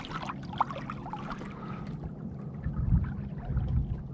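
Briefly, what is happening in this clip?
Water gurgling and splashing along the hull of a small sailboat under way, over a low wind rumble on the microphone.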